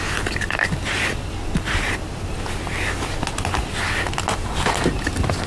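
A pink grooming brush stroked along a cat's fur, a soft swish about once a second. A few sharp clicks come in between, the loudest about halfway through.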